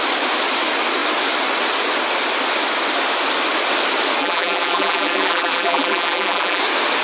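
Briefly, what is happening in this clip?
Heavy typhoon rain pouring down steadily in an even, dense hiss.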